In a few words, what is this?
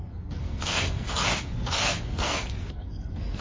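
hoe scraping sand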